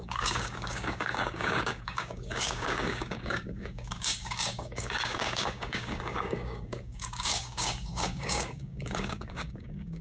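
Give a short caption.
Close-miked crunching and chewing of Carolina Reaper peppers, mixed with a plastic bag crinkling as the peppers are pulled out one after another.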